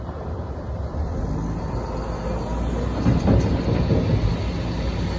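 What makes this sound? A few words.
dump truck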